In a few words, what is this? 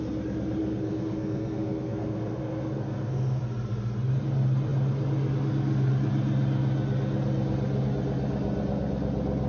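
car engine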